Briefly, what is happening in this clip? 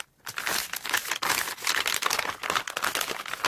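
Kraft wrapping paper rustling and crinkling as it is handled and folded, with tape being peeled and stuck.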